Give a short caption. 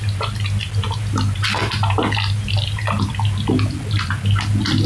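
Thick spinach (palak paneer) gravy bubbling in a pan as it simmers, with irregular wet pops and plops, over a steady low hum.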